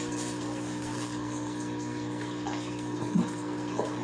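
Aquarium filter running: a steady hum with water trickling, and one short louder sound a little over three seconds in.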